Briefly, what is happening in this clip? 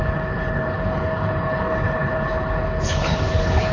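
ASEA M31 tram's electrical equipment humming with several steady tones while it stands at a stop.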